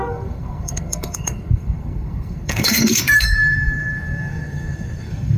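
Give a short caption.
Miniature stainless steel toy utensils clinking against each other as they are handled and set down.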